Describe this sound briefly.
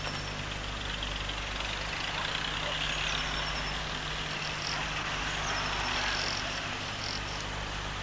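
Distant British Rail High Speed Train running past.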